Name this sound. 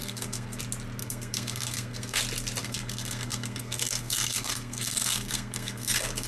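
electric motor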